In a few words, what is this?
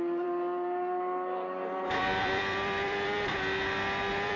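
race car engine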